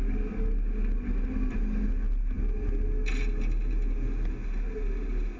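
Tractor-drawn grain cart and farm machinery running, a loud steady low rumble with wavering engine tones and wind buffeting the microphone; a brief hiss about three seconds in.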